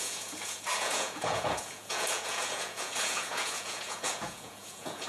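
Packaging being handled: irregular rustling and scraping of plastic wrap, packing material and cardboard, with one heavier knock about one and a half seconds in.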